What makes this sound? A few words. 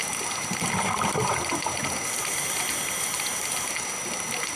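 scuba bubbles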